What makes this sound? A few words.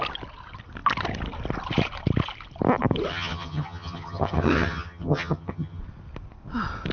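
water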